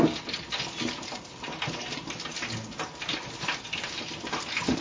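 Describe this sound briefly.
Hot oil in a Farberware 4-liter electric deep fryer bubbling and crackling around chicken freshly lowered in, muffled by the closed lid: a steady dense crackle with a few louder pops.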